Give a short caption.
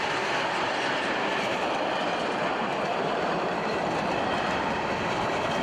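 Freight train wagons rolling past close by: a steady rumbling rush of wheels on rail with rhythmic clickety-clack over the rail joints.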